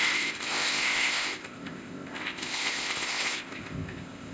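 Manual chain hoist being hauled hand over hand, its hand chain rattling and clicking through the hoist in pulls of about a second, every two seconds or so, as it lifts a load. A steady low machinery hum runs underneath.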